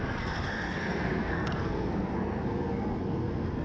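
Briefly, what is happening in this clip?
Indoor racing go-kart running at race pace, a steady mechanical running noise with short higher tones coming and going.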